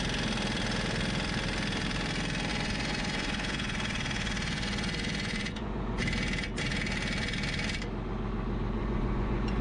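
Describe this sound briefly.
Impact wrench running in long bursts on the dozer blade's mounting bolts over a steadily idling tractor diesel.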